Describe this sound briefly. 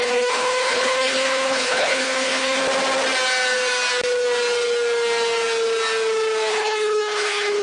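Sport motorcycle engine run up through the gears on a chassis dyno.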